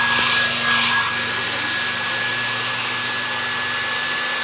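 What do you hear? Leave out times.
Hair dryer running steadily, a steady high whine over its blowing hiss.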